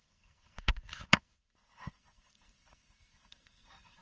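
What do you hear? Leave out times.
Sharp, separate knocks and clicks of a kayak and its gear being handled.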